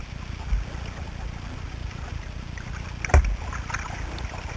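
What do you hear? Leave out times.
Kayak being paddled down a shallow river: a steady low rumble of water against the boat, with splashes and several sharp knocks.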